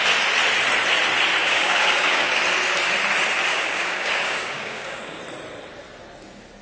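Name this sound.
applause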